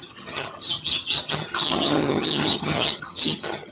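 Small birds chirping: a quick series of about a dozen short, high chirps, a few a second, over faint background noise.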